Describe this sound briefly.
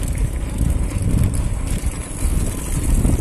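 Wind buffeting the microphone while riding a mountain bike, an unsteady low rumble with a faint rush of riding noise.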